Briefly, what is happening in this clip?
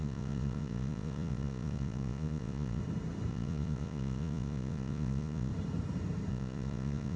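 Cabin noise inside an MD-80 airliner on final approach: a loud, steady low rush of airflow and engine noise from its rear-mounted Pratt & Whitney JT8D turbofans.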